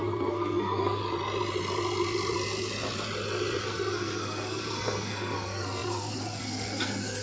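Diesel engines of a JCB 3DX backhoe loader and a Sonalika tractor running steadily, the backhoe's engine under hydraulic load as its loader bucket tips soil into the tractor's trolley.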